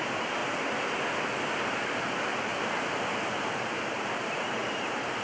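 Steady, even rushing noise of ocean surf breaking along the beach.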